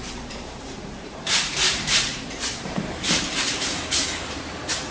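Vinyl shampoo cape rustling in a series of short swishes, about seven of them, starting about one and a half seconds in.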